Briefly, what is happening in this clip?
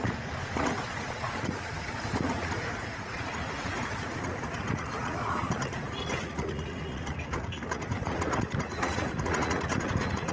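A vehicle's engine running as it travels along a rain-soaked road, with a steady hiss of tyres on the wet surface and frequent knocks and rattles.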